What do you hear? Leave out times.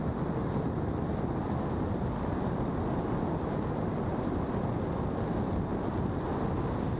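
Paramotor engine and propeller running steadily in flight, a constant drone under heavy wind noise on the microphone.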